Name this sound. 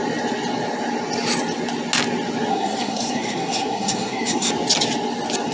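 card pack wrapper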